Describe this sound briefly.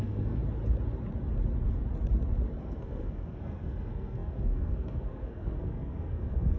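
Steady low rumble of a car's engine and tyres heard from inside the cabin while driving.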